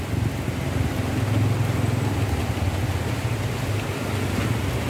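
Steady low rumble of road traffic, with a running engine's hum underneath.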